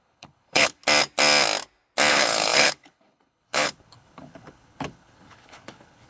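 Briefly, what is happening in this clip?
Pneumatic air hammer (air chisel) firing in short bursts, in runs of several with pauses between. It is driven against rusted front seat bolts whose heads have rounded off, to blast the heads off.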